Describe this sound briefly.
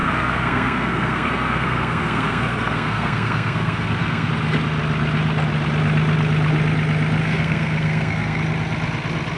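Fire-engine pump engine running steadily under a hiss of water spray.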